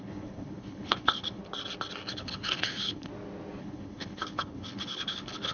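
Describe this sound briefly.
A kitchen knife cutting raw pork belly on a wooden cutting board, in separate strokes.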